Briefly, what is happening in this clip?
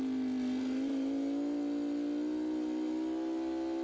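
Sportbike engine running hard at high revs.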